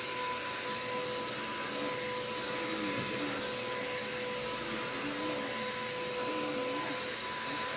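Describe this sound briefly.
Upright bagless vacuum cleaner running on carpet: a steady motor whine over a hiss of suction, wavering a little as it is pushed back and forth.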